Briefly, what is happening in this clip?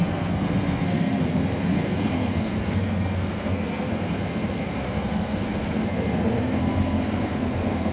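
Cummins ISL9 diesel engine of a 2012 NABI 40-SFW transit bus running steadily.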